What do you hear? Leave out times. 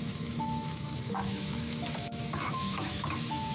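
Butter sizzling and foaming in a nonstick frying pan, with a plastic spatula clicking and scraping against the pan.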